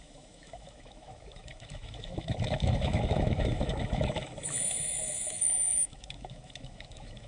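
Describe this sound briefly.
A scuba diver breathing through a regulator underwater.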